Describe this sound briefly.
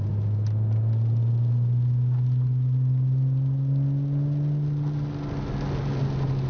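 Sports car engine heard from inside a following car's cabin, climbing in pitch as it accelerates and dropping back as it shifts or lifts off, several times over. Rain and wet tyres hiss underneath.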